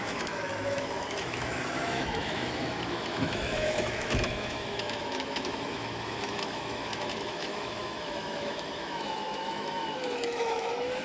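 An engine running steadily, its pitch drifting slowly up and down, with a few short crunches.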